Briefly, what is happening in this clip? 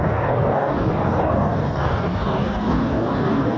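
Belgian Air Force F-16 Fighting Falcon's Pratt & Whitney F100 turbofan, a loud continuous jet roar as the fighter manoeuvres through its display.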